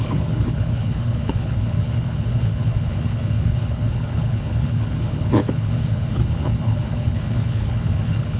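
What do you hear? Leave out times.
Steady low background hum.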